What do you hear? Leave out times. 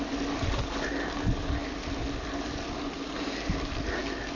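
Mountain bike rolling over a rough gravel road: tyre rumble with wind on the microphone, a steady hum underneath and a few short knocks.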